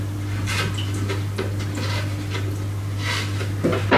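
A wooden folding chessboard being handled on a tiled tabletop: faint small clicks and scrapes, then one sharp knock about four seconds in.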